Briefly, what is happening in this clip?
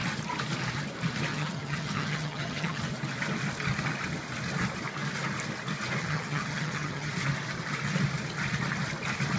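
Old Magic Chef top-load washing machine agitating: water and clothes sloshing around the agitator over a steady low hum.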